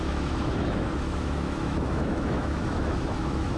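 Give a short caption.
Yamaha motorcycle engine running steadily while riding, with wind and road noise on the microphone.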